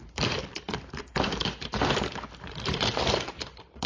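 Crinkling and rustling from handling craft supplies while reaching for the black paint: a dense, irregular crackle starting about half a second in, with a sharp click near the end.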